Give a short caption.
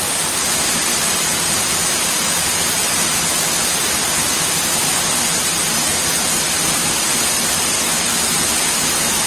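Steady hiss and splash of a thin curtain waterfall dropping off a rock overhang onto stones and a shallow pool, heard from behind the falling water.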